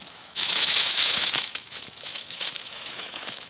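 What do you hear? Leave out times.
Footsteps crunching and rustling through dry fallen leaves and twigs, in irregular surges.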